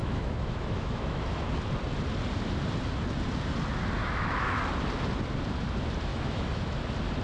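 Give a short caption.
Car driving on the road: a steady low rumble of tyre and engine noise.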